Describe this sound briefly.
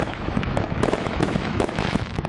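A dense, continuous barrage of New Year's Eve fireworks and firecrackers: rapid overlapping bangs and crackling, with two short falling whistles from rockets.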